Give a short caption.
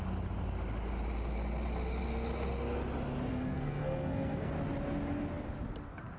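Mack trucks on the road: heavy diesel engines running hard with pitch climbing as they accelerate, broken by sudden cuts.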